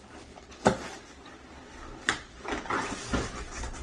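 Cardboard box lid and flaps being handled and closed: a few sharp knocks of the cardboard with faint rustling in between.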